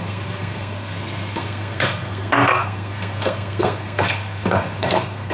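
Wooden spatula scraping and knocking against a metal kadhai while stirring crushed coconut. A loud knock comes about two seconds in, then quicker strokes, about three a second.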